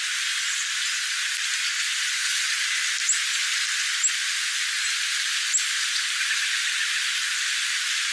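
Dark-eyed juncos giving a few short, high chip calls, spaced out, the sharpest three in the middle, over a steady hiss.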